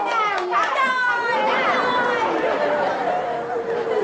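Several people talking and calling out over one another at once, lively excited chatter with no single clear voice.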